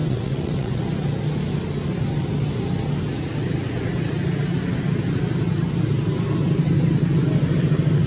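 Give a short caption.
Steady low rumble of motor traffic, unbroken, with a continuous high hiss over it.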